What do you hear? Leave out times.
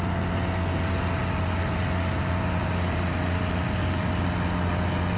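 Cessna 177RG Cardinal's four-cylinder Lycoming IO-360 and propeller droning steadily in a climb, heard from the cabin. A thin steady whine that slowly sinks in pitch runs over it while the retractable landing gear is coming up, a slow retraction.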